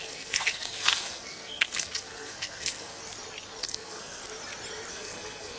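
A chameleon crunching a grasshopper it has caught: a run of short, crisp crackles between about a half and four seconds in. Underneath are quiet forest ambience and faint bird chirps.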